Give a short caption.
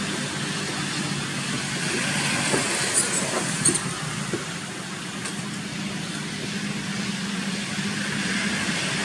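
Motorbike traffic passing on a road, swelling to a peak and fading.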